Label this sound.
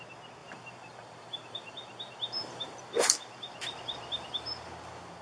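golf club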